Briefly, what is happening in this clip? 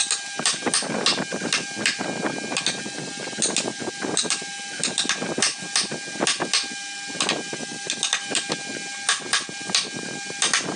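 Wooden mallet striking a chisel to chop a mortise in a hardwood bed rail: sharp wooden knocks in quick, irregular runs, with rougher rasping stretches between them.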